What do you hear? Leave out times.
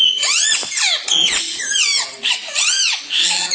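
Pet green parakeet calling from its cage.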